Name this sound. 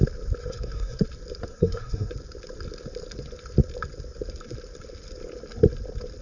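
water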